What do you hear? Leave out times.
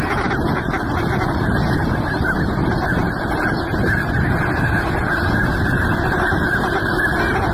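Steady, dense din of a large flock of Eurasian wigeon and northern pintail on the water, many calls blending into one continuous mass of sound.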